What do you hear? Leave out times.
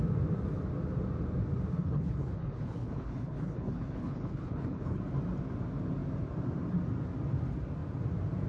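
Car driving on a highway, heard from inside the cabin.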